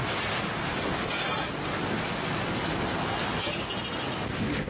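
Storm winds and driving rain from a severe thunderstorm or tornado rushing against a building's glass front, heard from inside, as a steady loud noise with a few stronger gusts. It breaks off briefly near the end.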